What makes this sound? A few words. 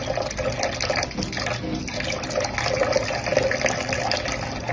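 water tap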